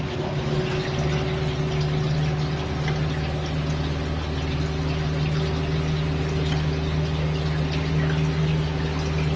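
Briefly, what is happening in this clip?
Suzuki 150 four-stroke outboard running steadily at low throttle, with water rushing and sloshing along the aluminum hull.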